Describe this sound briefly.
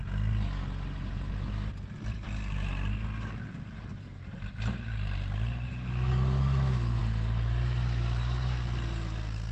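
Kubota compact tractor's diesel engine working as its front blade pushes dirt, the engine note rising and falling again and again as the load comes and goes.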